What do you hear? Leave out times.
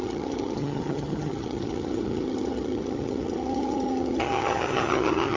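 Garden-scale model train running on its outdoor track: a steady, multi-toned hum.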